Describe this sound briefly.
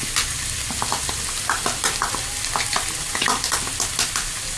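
Chopped okra sizzling in a pan while a metal spatula stirs it, with a steady hiss and repeated clicks and scrapes of the spatula against the pan.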